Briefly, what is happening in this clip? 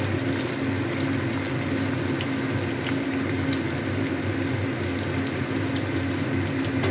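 Chunks of raw green mango sizzling and crackling in plenty of hot mustard oil in a steel kadai, a steady frying sound throughout.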